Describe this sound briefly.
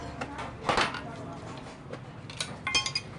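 Steel tyre levers clinking and scraping against a spoked motorcycle wheel rim as the tyre bead is levered on: a few sharp metallic clanks with short ringing.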